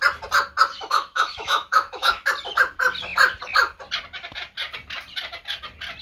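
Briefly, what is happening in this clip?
Chukar partridges calling.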